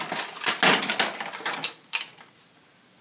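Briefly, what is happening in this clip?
Rapid, irregular plastic clicking and rattling as a Buzz Bee Panther toy dart blaster is handled.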